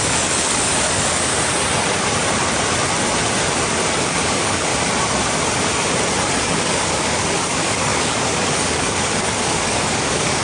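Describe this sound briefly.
Fast mountain creek rushing and splashing over rocks in small cascades, a steady, unbroken roar of white water.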